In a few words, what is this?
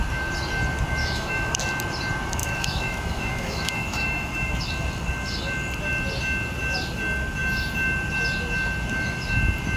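crossing bell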